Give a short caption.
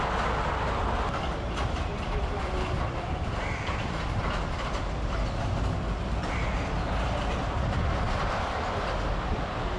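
A train in motion: a steady rumble with light clicking from the wheels.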